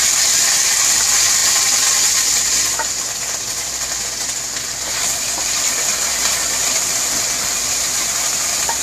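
Thai red curry paste frying in hot coconut oil in a wok while it is stirred, a steady sizzling hiss that eases off about two and a half seconds in.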